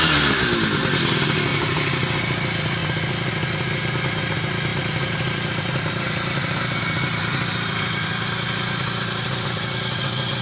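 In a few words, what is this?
motorcycle engine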